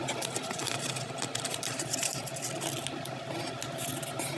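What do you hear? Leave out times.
A small sheet of archival drawing paper being folded and creased by hand on a wooden tabletop: faint rustling and crinkling, with scattered light crackles and scrapes as fingers press the folds flat.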